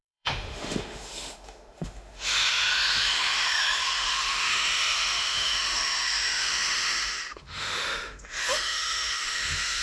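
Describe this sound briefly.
A man blowing up an inflatable swim buoy by mouth.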